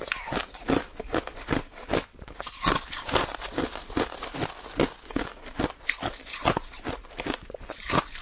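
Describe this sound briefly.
Crushed white ice being bitten and chewed right at a clip-on microphone.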